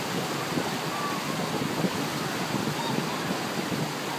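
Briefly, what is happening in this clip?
Wave pool waves washing and breaking in a steady rush of churning water, with the voices and shouts of many swimmers mixed in.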